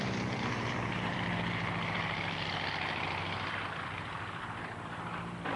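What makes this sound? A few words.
aircraft engine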